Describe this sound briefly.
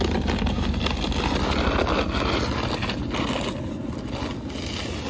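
Wide-bladed snow shovel scraping and pushing snow across paving stones in long continuous scrapes with brief breaks.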